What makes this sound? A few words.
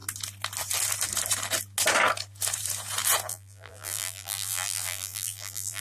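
packaging wrap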